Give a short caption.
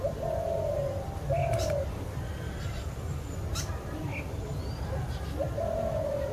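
A dove cooing in the background.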